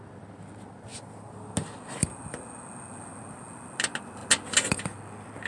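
Irregular sharp clicks and taps, a few early on and a quick cluster from about three and a half seconds in, over a faint steady background.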